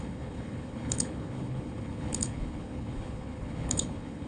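Computer mouse clicking: four quick double clicks, about one every second or so, as edges are picked in a 3D modelling program.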